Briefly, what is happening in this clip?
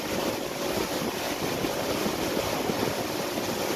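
Yamaha AR240 jet boat running steadily under way, its engine hum mixed with the churning wash of the wake and wind on the microphone.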